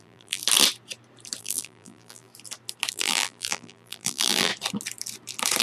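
Scotch tape being peeled and ripped off a cardboard box: four loud short rips, each well under a second, with faint crinkling of the tape in between.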